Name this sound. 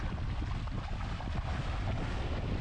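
splashing fish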